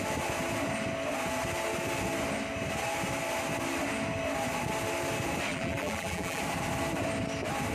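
Machinery running: a steady hum and rumble with a constant clatter of small knocks.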